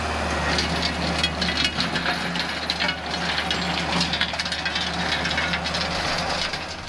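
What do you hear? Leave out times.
Tractor engine running steadily under load while a PTO-driven rotary tiller churns through grassy sod and hard dry soil, a continuous gritty crackle over the engine.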